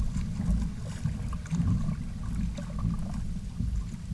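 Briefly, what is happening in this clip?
Low, muffled rumble of wind buffeting the camera microphone, mixed with water rushing and slapping along the hulls of a sailing trimaran kayak moving through choppy sea.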